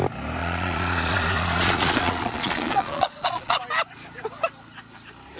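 A small scooter engine runs steadily, then dies away about two and a half seconds in. A scatter of sharp knocks and clatters follows.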